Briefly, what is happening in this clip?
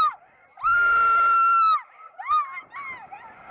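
Young women screaming on a giant swing ride.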